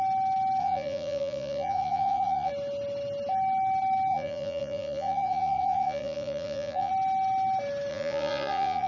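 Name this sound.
level crossing alarm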